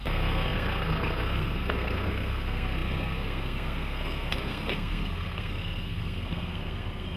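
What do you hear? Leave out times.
Toyota Hilux's 2.4-litre four-cylinder turbodiesel running at low revs with a steady hum as the pickup crawls slowly over rough forest ground.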